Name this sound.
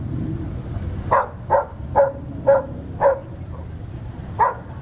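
dog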